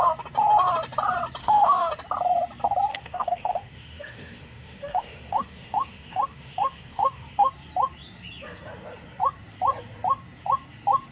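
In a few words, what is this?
waterhen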